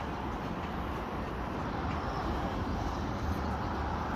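Street ambience of steady road traffic, a continuous hum of passing vehicles that grows slightly louder near the end.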